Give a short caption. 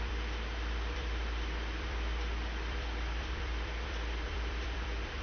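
Steady mechanical hum and rush with a deep rumble and a few held tones, unchanging throughout.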